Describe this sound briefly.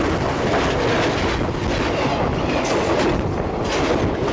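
Chime whistle of a QJ 2-10-2 steam locomotive blowing one long chord as it approaches.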